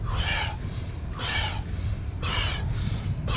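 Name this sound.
breathing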